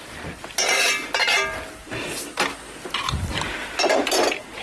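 Dishes and utensils clinking and clattering, several short, irregular knocks and chinks.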